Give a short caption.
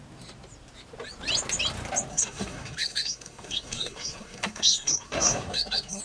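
Aviary finches and canaries flapping and fluttering their wings between perches, with short high chirps and calls scattered throughout, some in quick little runs.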